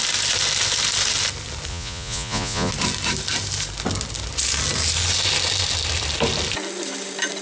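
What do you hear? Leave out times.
Food frying in a hot pan. A couple of knocks come first.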